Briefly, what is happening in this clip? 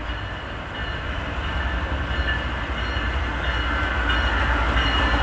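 A lone Union Pacific GE AC45CCTE diesel locomotive running light, with its engine and wheels rumbling.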